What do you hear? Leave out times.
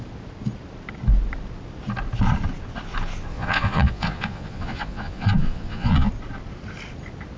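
Baby striped skunks nosing and brushing against a ground-level camera.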